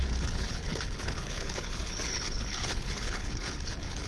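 Thin plastic packaging crinkling and rustling as hands unwrap a skipping rope from its bag, with one sharp click about a second in.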